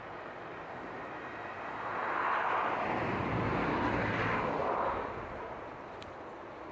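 A vehicle passing by: a broad rushing noise swells up about one and a half seconds in, holds for a few seconds, then fades away, over a steady outdoor background hum.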